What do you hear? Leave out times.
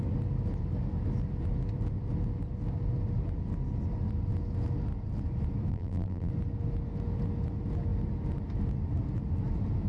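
Airbus A319 cabin noise on final approach and landing: a steady rumble of engines and airflow with a steady engine whine.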